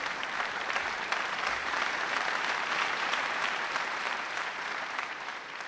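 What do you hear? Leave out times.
Large concert-hall audience applauding.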